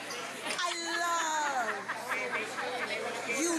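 People talking, with the chatter of a crowded dining room behind.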